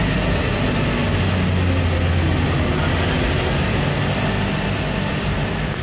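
Steady low mechanical rumble with an even hiss over it.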